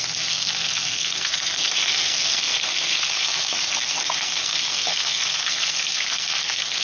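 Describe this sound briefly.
Breaded fish fillets frying in a pan of hot oil.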